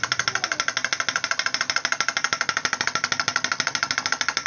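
A toy drumming doll's arms beat its small plastic drum in a fast, even run of clicky taps.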